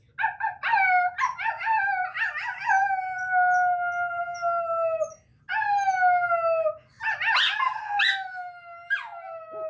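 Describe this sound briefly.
Small dog howling, a long run of howls each sliding down in pitch, with a girl howling along with it.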